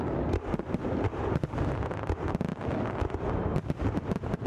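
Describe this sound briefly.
Aerial firework shells bursting in a dense, unbroken barrage of bangs.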